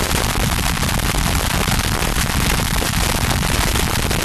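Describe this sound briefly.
Loud, steady static noise filling the sound track, unchanging throughout, with no speech or other sound heard through it.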